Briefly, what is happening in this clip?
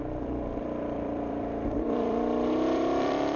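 Chevrolet Camaro SS 6.2-litre V8 through its dual-mode NPP exhaust in Track mode.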